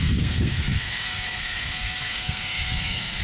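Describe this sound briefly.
Steady high hiss that cuts in abruptly, with irregular low rumbling gusts of wind on the microphone in three spells.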